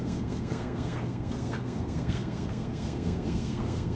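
Marker pen writing on a whiteboard: a run of short, scratchy rubbing strokes, several a second, over a steady low hum.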